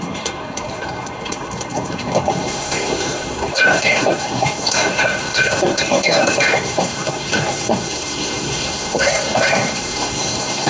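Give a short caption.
Cashews frying lightly in butter and oil in a metal pot.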